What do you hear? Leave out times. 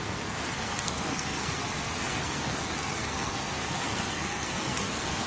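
Steady rain falling on tree leaves, an even hiss with a few faint ticks of drops.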